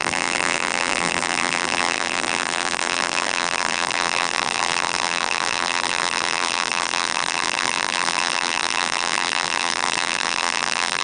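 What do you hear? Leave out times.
Scania coach's rear-mounted diesel engine idling, getting steadily louder.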